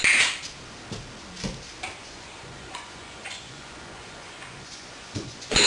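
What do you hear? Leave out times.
Dog-training clicker clicking to mark the dog's touch on the target.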